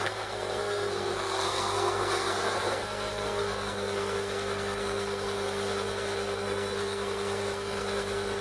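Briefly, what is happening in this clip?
John Deere compact track loader's diesel engine idling steadily.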